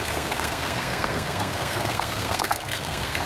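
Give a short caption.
Shallow seawater washing and trickling over flat shoreline rocks: a steady watery hiss with a few small splashes and drips.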